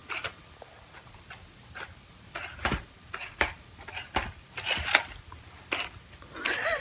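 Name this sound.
remote-control car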